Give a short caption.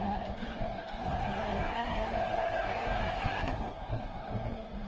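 2022 Subaru BRZ's flat-four engine heard from inside the cabin.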